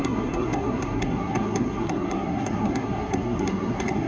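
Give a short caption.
Triple-chime mantel clock.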